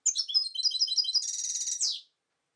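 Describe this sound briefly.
European goldfinch singing in short phrases of rapid twittering notes.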